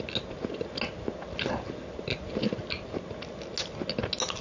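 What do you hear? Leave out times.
Close-miked chewing of a soft donut: irregular wet mouth clicks and smacks, with a few sharper, louder ones.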